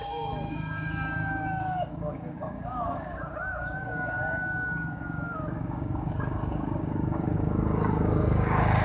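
A rooster crowing twice: one long held crow at the start and another about three seconds in, over a steady low rumble that swells near the end.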